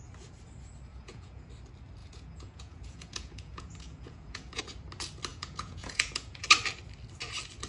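Air cleaner trim badge being pried and peeled off a chrome air cleaner cover, its double-sided adhesive tape letting go. It is quiet at first, then from about four and a half seconds in there is a run of crackling clicks and snaps, loudest about six and a half seconds in, as the badge bends and pulls free.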